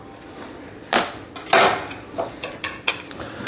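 Kitchen utensils clinking and knocking: a knife and a spoon against a metal mixing bowl and the countertop. There are two sharp clinks about a second and one and a half seconds in, then lighter taps and scrapes.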